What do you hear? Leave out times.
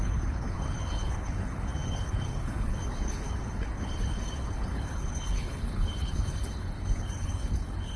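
Steady low rumble of distant road traffic.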